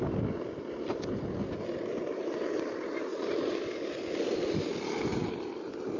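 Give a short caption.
Skateboard wheels rolling over asphalt: a steady, gritty rumble with a few small knocks.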